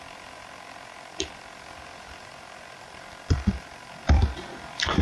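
Scattered computer mouse and keyboard clicks. There are two faint single clicks in the first second and a half, then a cluster of louder clicks from about three and a half seconds in.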